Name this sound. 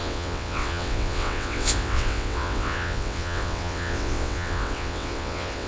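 twig snap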